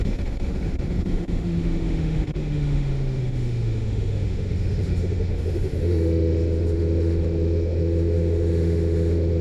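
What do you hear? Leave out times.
Kawasaki sport bike's engine heard from the rider's seat over wind rush. It pulls up through the gears with the pitch climbing and dropping at two shifts.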